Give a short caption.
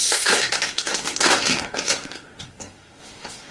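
Foil wrapper of a Magic.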